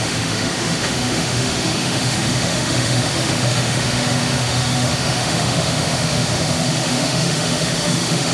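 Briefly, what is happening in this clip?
Electric motors of a potato chip processing line running steadily: a potato slicing machine and slice conveyors, with a constant low hum.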